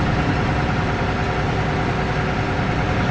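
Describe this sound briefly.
Combine harvester running with its separator and cleaning fan engaged, a steady mechanical drone with a low hum, blowing snow and ice chunks out of the cleaning area through the fully closed sieves.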